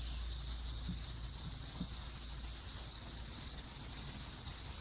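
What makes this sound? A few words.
insects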